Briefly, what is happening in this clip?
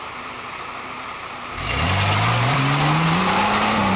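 Nissan Patrol GR Y60's 4.2-litre diesel engine pulling steadily under load.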